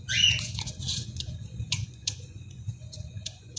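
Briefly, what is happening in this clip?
Loose seed grains rattling and scratching in a plastic tub as a cockatiel wriggles and flaps its fluffed-up body in it: scattered sharp little clicks.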